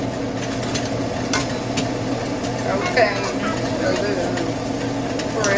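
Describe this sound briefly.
A wire whisk clicking and scraping against a bowl now and then, over a steady low hum, with a few brief stretches of voices.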